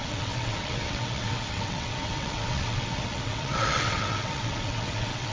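Steady hum of a room air-conditioning unit, with one short, forceful exhale through pursed lips about three and a half seconds in, from a bodybuilder straining into a most-muscular pose.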